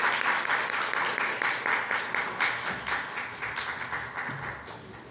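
A small audience applauding, with distinct, evenly paced claps at about four a second that fade steadily and die out near the end.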